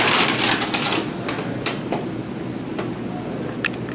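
A sheet of paper rustling and crackling as it is grabbed off the floor and handled, loudest in the first second, then a few faint light clicks.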